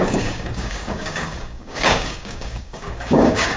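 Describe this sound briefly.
Thin sheet-metal interior wall panels of a school bus being pulled and pried loose by hand.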